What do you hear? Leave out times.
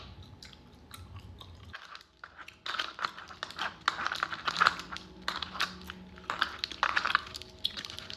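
Clear plastic tubes and their plastic sleeves being handled: irregular runs of sharp plastic clicks, clacks and crinkling.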